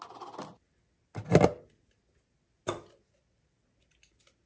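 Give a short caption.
Teeth being brushed with a manual toothbrush at a bathroom sink, with a few stretches of running tap water and scrubbing, the last with a fast rhythmic texture, separated by sharp clicks and knocks.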